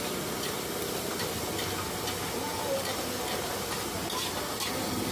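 Green mussel shells clinking on a plate as they are stirred through their sauce: scattered sharp clicks, the loudest few close together near the end, over a steady hiss.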